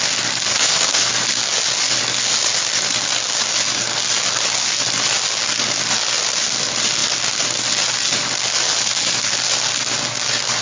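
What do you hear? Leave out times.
Fireworks burning on the ends of a spinning staff, giving a dense, hissing crackle.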